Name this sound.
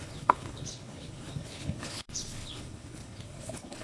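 knocks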